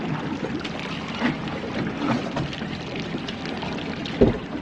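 Water sloshing and splashing against a boat's hull, with one short thump about four and a half seconds in.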